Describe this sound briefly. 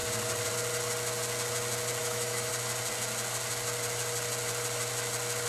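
Milling machine running steadily, a quarter-inch end mill cutting a slot through a metal shotgun muzzle brake, with a constant hum and a held whine.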